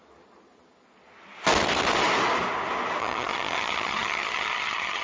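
A tank shell exploding close by: a sudden, loud blast about one and a half seconds in, followed by several seconds of echoing rumble that fades only slowly.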